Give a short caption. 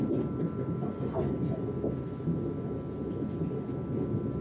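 Inside the carriage of a Lastochka (Siemens Desiro RUS) electric train under way: the wheels rumble and clatter irregularly on the track. A faint steady high hum runs underneath.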